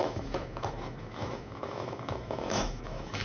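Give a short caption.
Clear plastic crinkling and rustling as trading cards are handled and slipped into plastic sleeves and holders.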